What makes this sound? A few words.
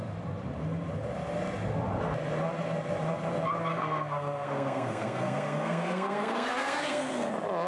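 race car engine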